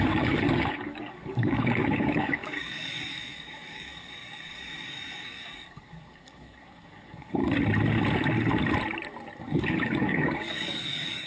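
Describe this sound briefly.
Scuba diver breathing through a regulator underwater: several loud bursts of exhaled bubbles gurgling out, some in pairs, with a quieter steady hiss between them.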